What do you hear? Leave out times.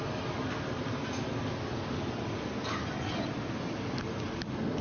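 A steady, low rumbling din with a few short clinks of a metal ladle and spoon against ceramic bowls.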